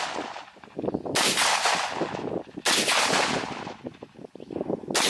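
AR-15 rifle firing single shots: three sharp reports about one and a half to two seconds apart, each with a long echoing tail, following the tail of a shot fired just before.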